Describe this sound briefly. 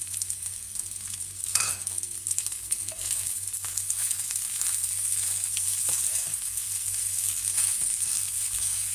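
Fried rice sizzling in a ceramic-coated frying pan with a steady high hiss, while a wooden spatula stirs and scrapes through it with scattered light taps against the pan.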